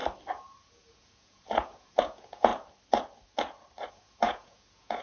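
Kitchen knife slicing a green chili on a plastic cutting board: sharp taps of the blade striking the board, two near the start, then after a short pause a steady run of about two a second.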